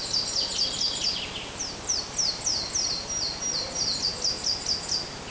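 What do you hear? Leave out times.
Woodland songbirds singing.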